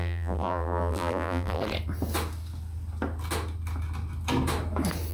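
Scattered light clicks and knocks of hands handling battery-charger clamps, leads and the plug, over a steady low hum.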